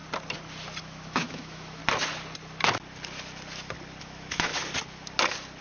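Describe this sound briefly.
Bamboo being chopped or struck with a tool.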